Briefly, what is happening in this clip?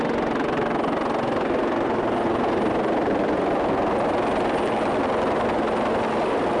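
AgustaWestland AW159 Wildcat helicopter flying low and hovering.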